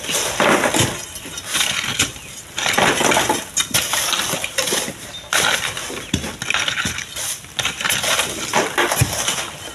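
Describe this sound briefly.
Manual sand mining with hand tools: an iron bar prying loose volcanic sand from a cliff face and metal tools scraping through sand and gravel.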